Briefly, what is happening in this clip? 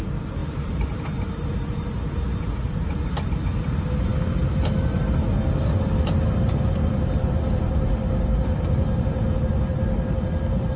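Airbus airliner cabin noise on approach.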